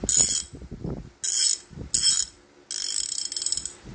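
TONE 1/2-inch (12.7 mm) coarse-tooth ratchet handle clicking as its head is turned back and forth, in four quick runs of clicks. The reversing lever has just been flipped, and the pawl is working in the reversed direction.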